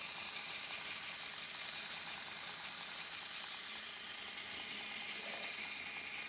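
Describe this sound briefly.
Lego Power Functions motor driving a Lego centrifugal water pump: a steady whir of the motor and plastic gears, mixed with water spraying and splashing from the pump's outlet.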